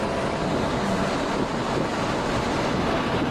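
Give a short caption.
An AC sleeper bus driving on the highway, heard from the driver's cab: a steady engine hum under loud road and wind noise.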